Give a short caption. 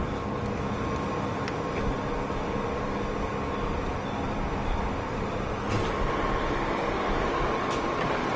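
Steady low mechanical rumble with a faint hum, and a few small clicks and taps as turbocharger parts and lines are handled.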